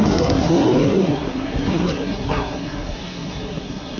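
Surf washing up the beach with wind rumbling on the microphone, loudest over the first two seconds and then easing.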